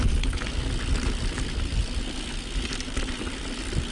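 Mountain bike rolling down a dirt and gravel trail: steady tyre and riding noise over a low rumble, with a couple of clunks right at the start as the bike rides over rough ground.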